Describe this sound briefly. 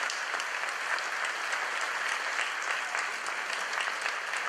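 Audience clapping in a theatre hall.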